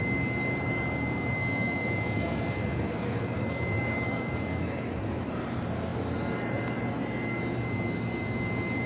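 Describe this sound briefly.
Steady background roar of a large indoor exhibition hall, with a constant high-pitched whine over it.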